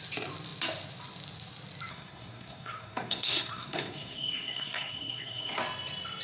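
A block of butter melting and sizzling in a hot pan, a steady crackling hiss, with several sharp scrapes and taps as a metal spatula pushes it across the pan.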